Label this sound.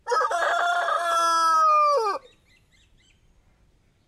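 rooster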